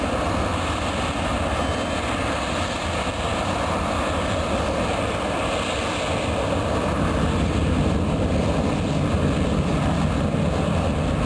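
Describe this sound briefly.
Boeing 737-200's Pratt & Whitney JT8D turbofan engines spooling up for the takeoff roll.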